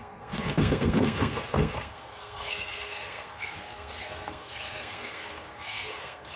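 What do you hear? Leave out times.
Axial SCX24 1:24-scale RC crawler driving in short throttle bursts, its small electric motor and gears whirring while its tyres scuff down the styrofoam and across a wooden floor.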